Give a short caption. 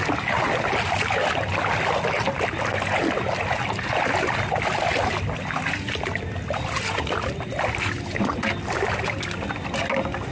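Shallow water sloshing and splashing with leafy branches rustling, as someone moves through flooded marsh edge among shrubs.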